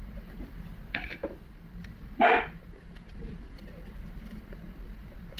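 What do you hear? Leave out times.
A few faint taps and scrapes of a palette knife on paper and a plastic paint palette.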